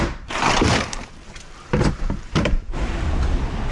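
A door being opened and shut, with bursts of rustling and handling noise and a sharp knock about two and a half seconds in.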